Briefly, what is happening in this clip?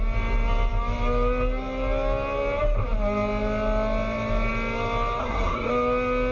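A 1600 cc class race car's engine, heard from inside the stripped cabin, accelerating hard with its pitch climbing steadily.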